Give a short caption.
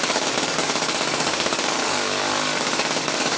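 Solid-state (semiconductor) Tesla coil firing long arcs into the air: a loud, continuous rapid crackling buzz.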